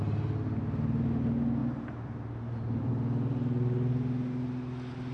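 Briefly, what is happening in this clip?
Motor vehicle engine running close by with a low, steady hum.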